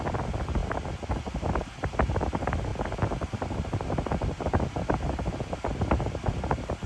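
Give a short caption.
Steady low rushing rumble with frequent irregular crackles, the kind of noise wind buffeting or a running fan makes on a phone microphone.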